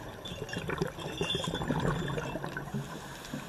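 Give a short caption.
Underwater bubbling from scuba divers' exhalations through their regulators.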